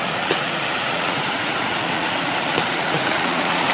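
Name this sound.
stream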